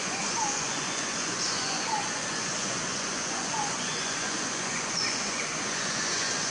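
Forest ambience: a steady high drone, like insects, with a few faint short chirps scattered through it.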